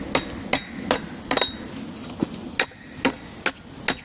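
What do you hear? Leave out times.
Hatchet chopping down a red oak bow stave to hew it to shape.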